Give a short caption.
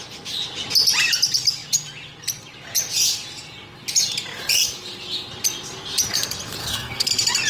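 A flock of Fischer's lovebirds calling nonstop: a stream of sharp, high-pitched chirps that each drop quickly in pitch, broken by short spells of rapid twittering.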